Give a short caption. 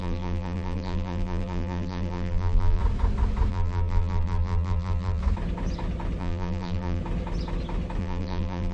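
Narrowboat engine running at a steady cruising beat, a low regular chug. It comes in short stretches joined by cuts, where its pitch and loudness shift slightly.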